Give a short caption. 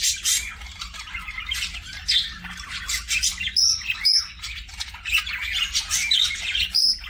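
Several budgerigars chattering and warbling without pause: rapid strings of short chirps, broken often by sharp squawks.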